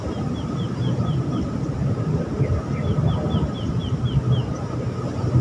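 A bird calling in two quick runs of short, high, falling notes, about four a second, over a low steady background rumble.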